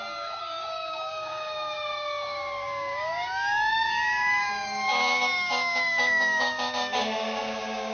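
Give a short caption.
Fire engine sirens wailing in slow rising and falling sweeps, several overlapping.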